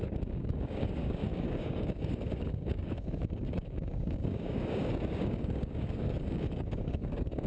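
Wind buffeting the microphone: a dense, low rumble that rises and falls unevenly.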